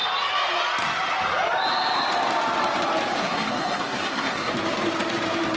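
Spectators shouting and cheering in a sports hall during a volleyball rally, with brief high sneaker squeaks on the court floor. In the second half, rapid beating and a held horn-like note from a cheering section start up.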